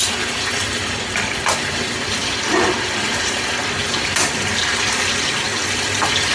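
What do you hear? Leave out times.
Chicken pieces frying in hot oil in a pot.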